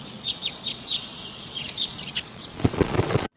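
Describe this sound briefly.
Swans calling.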